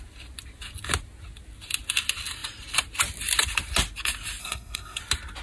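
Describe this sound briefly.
Light scratching and scattered small clicks as a pointed craft tool picks at the red liner of double-sided tape on a piece of card, with soft paper handling.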